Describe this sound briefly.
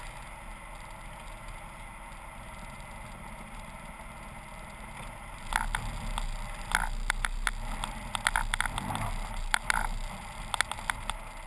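Polaris RZR 800 side-by-side's engine running as it drives down a snowy track, with rattles and knocks from the bumps.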